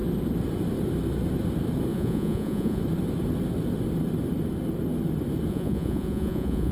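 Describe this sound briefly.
Steady airliner cabin noise: the jet engines and rushing air heard from inside at a window seat, deep and even, during the descent.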